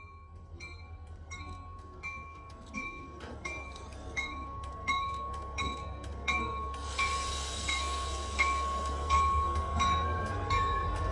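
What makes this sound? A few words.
freight train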